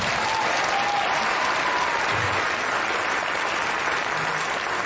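Studio audience applauding steadily, easing slightly near the end.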